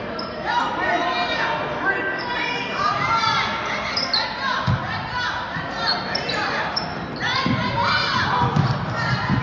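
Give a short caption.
A basketball bouncing on a hardwood gym floor during live play, among players' and spectators' voices calling out that echo around the gym.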